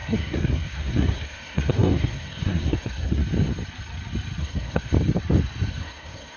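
Engine of a small narrow-gauge locomotive running as it moves out of a tunnel, with uneven low surges.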